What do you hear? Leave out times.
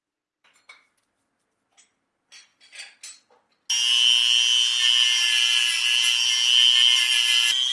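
A few faint taps and scrapes.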